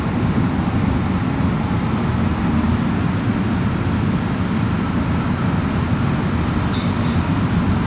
neoscenes: train at Martins house
Bremen, Germany